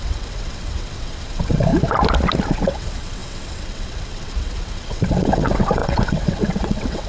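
Underwater recording of a scuba diver's exhaled bubbles streaming from the regulator twice, each a crackling burble lasting a second or two, about three and a half seconds apart, over a steady low rumble.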